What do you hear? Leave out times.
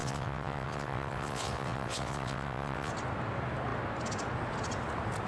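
Sharp knocks of a tennis ball being hit during play.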